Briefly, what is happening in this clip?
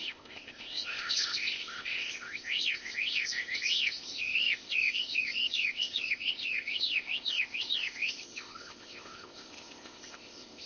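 Songbirds singing and chirping, with fast runs of clear, rising-and-falling notes, several birds overlapping.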